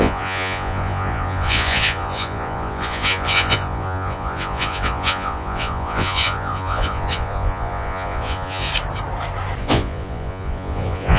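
A knife cutting through crisp green vegetable stalks held in the hand: faint, sharp, irregular snips and crunches. Near the end a steady outdoor hiss suddenly comes in.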